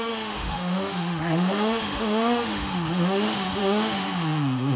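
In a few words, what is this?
motorcycle engine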